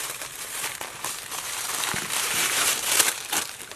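Thin wrapping paper crinkling and rustling irregularly as hands unwrap a gift package, with a few short crackles.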